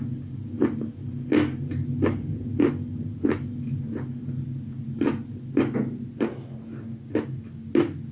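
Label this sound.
chalk chewing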